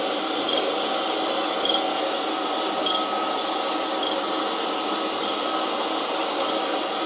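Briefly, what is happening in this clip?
Surface grinder running, its wheel grinding dry across a steel block on the magnetic chuck as the table traverses, taking a light half-thou cut. A steady, even sound.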